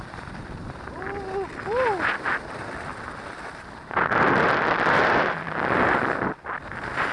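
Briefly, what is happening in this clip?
Wind rushing over the microphone of a goggle-mounted camera on a downhill ski run, with skis scraping packed snow; it surges louder in long stretches as speed builds.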